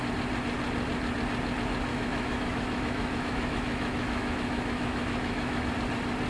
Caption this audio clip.
heater blowing 01
I recorded a heater. Could work for any sort of fan though.